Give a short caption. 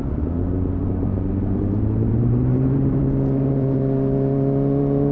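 Kawasaki Ninja ZX-6R's 636 cc inline-four with an Akrapovic exhaust running at a steady cruise, heard from a recorder carried in a bag.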